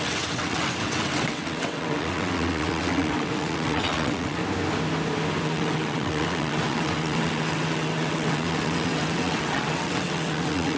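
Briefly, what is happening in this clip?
Hydraulic excavator's diesel engine running steadily under load as it demolishes a facade.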